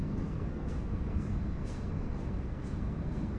mori tower, skydeck, roppongi, tokyo - 54th floor tokyo soundscape
sonic scape of the city silenced by heavy machinery, which is located all around skydeck